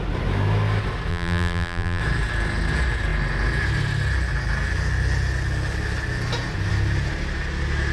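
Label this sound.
car engine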